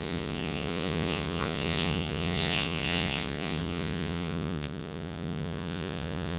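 Boat engine running with a steady low hum, under the rush of wind on the microphone and water along the hull. A single sharp click about four and a half seconds in.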